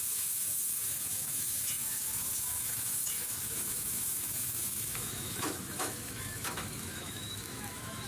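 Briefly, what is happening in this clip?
Vegetables sizzling in a wok over a gas burner as they are stir-fried, with occasional clanks of the ladle on the pan.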